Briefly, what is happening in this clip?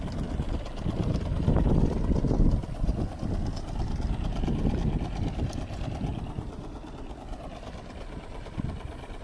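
Leaf-spring fin drive of an RC model catamaran running with a steady, fast mechanical clatter.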